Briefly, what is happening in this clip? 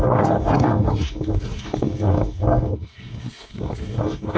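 Irregular rustling and scraping as a goat's cape is cut free around the head with a knife and the skin is handled and lifted off the carcass.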